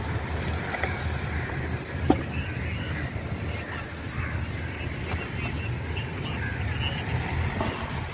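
A cricket chirping: short, high, single-pitched chirps repeating about twice a second, over a steady low rumble.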